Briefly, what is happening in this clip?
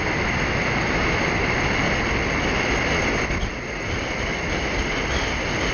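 Steady road and wind noise of a moving car, an even rumble with a faint steady whine on top.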